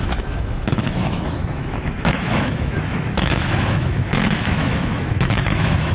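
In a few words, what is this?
fireworks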